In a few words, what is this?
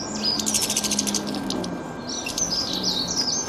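songbird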